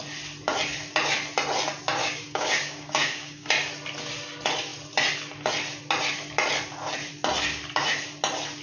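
A metal spoon stirring and scraping whole spices, mostly coriander seeds with dried red chillies, as they roast in a metal pan: a scrape and rattle of seeds on metal about twice a second. A low steady hum runs underneath.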